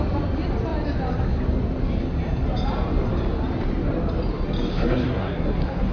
Aarau, Kronengasse, Evening, Schweiz - Kronengasse
After Kirchplatz back in the streets the walk continues through the Kronengasse, where again some people in restaurants chat